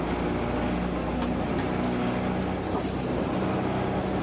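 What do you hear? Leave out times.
Diesel railcar heard from the driver's cab.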